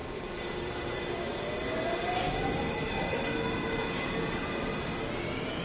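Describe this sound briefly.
JR West commuter electric train pulling away from the platform and accelerating past, its traction motors whining in rising pitch over building wheel-on-rail noise.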